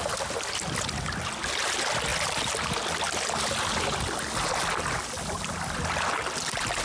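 Water rushing and splashing along the hull of a small Snark sailboat moving fast through choppy water, surging every second or two as waves break against the side.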